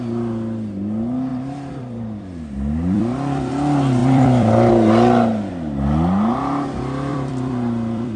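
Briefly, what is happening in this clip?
McLaren 650S's twin-turbo V8 revving hard and repeatedly while the car spins donuts on grass.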